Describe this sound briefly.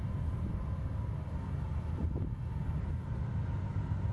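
Diesel freight locomotives rumbling low and steady.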